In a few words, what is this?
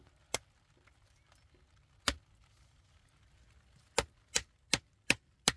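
knocks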